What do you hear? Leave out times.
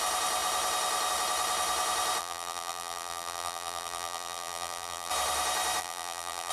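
Small electric motor driving a model boiler feed pump, running with a steady whine as it pumps water into a gauge tube, building the pressure past 300 psi.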